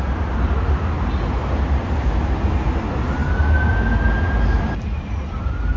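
A siren wails faintly in slow rising sweeps over a steady low rumble of city traffic.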